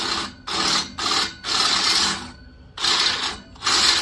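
DeWalt cordless drill boring into a hardened steel bolt, drilled dry without cutting oil. The bit grinds in short scraping bursts, about one every half second, as the trigger is pulsed.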